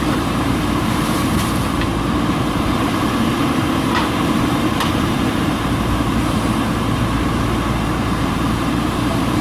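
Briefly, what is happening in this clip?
JCB 3DX backhoe loader's diesel engine running steadily while the backhoe arm digs and moves earth, with a few sharp clanks.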